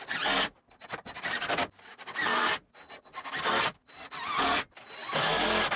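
Cordless driver running screws through wooden shelf braces into cedar wall studs, in a series of short bursts about one a second.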